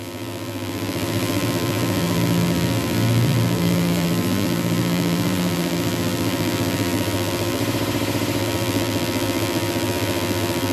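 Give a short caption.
A motor or engine running steadily, with an unchanging hum.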